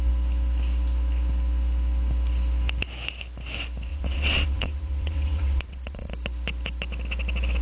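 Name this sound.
cat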